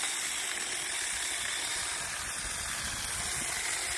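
Saker battery-powered mini chainsaw running steadily as its chain cuts into a small log.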